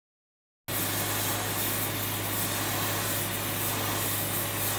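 A steady hiss over a low, steady hum, cutting in abruptly about a second in and holding level.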